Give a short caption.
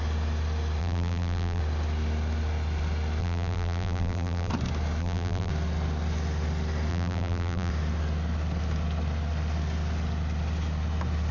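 Boat engine idling steadily with a low, even hum.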